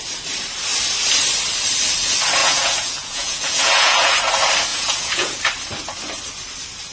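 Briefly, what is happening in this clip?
Plastic bag crinkling as small dried legumes are poured and shaken out of it into a plastic bowl.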